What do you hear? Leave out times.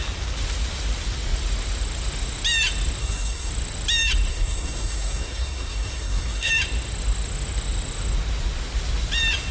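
A bird calling: about six short calls, mostly in pairs, over a steady low rumble.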